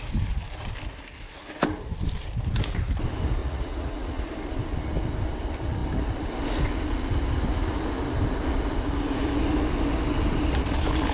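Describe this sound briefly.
Mountain bike rolling over a dirt and gravel trail: steady tyre rumble and rattling of the bike, with wind buffeting the camera microphone.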